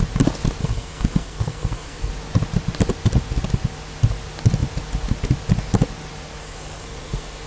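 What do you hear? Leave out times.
Typing on a computer keyboard.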